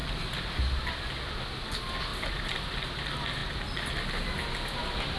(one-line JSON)
{"title": "Mofan St., Jincheng Township - Walking in the traditional alleys", "date": "2014-11-03 18:32:00", "description": "Walking in the traditional alleys, Traffic Sound", "latitude": "24.43", "longitude": "118.32", "altitude": "14", "timezone": "Asia/Taipei"}